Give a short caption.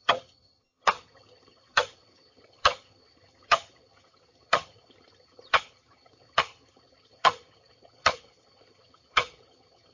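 Bamboo being struck with a machete.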